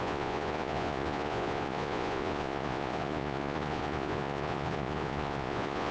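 Avro Vulcan bomber's four Rolls-Royce Olympus turbojets, a loud, steady jet roar as the aircraft banks through its display overhead.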